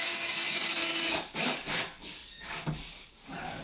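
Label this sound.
drill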